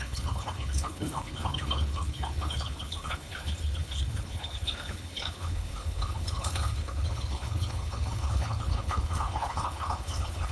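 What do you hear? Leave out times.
Sinbo espresso machine brewing, faint: coffee dripping into its glass carafe as light, irregular ticks over a low steady hum.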